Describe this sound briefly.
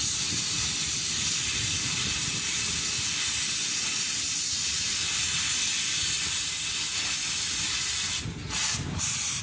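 Oxy-fuel cutting torch hissing steadily as it cuts through steel plate.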